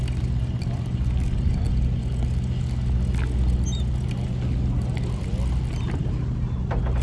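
A party fishing boat's engine running with a steady low drone. A few faint knocks come near the end.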